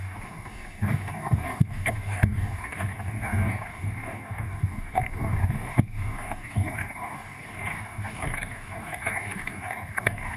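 Water rushing and splashing along the hull of a 29er sailing skiff under way, with wind buffeting the deck-mounted microphone. A few sharp knocks sound through it.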